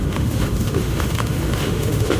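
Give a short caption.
Hoy tod omelette frying and sizzling in oil on a wide flat metal pan, while two metal spatulas scrape and clack against the pan, chopping and turning it.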